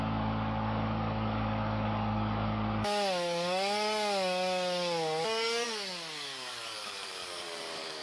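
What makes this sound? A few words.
chainsaw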